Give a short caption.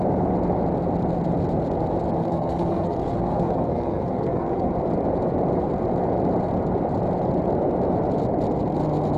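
Kawasaki ZX6R inline-four sport-bike engine at track speed, heard through heavy wind rush on a bike-mounted camera.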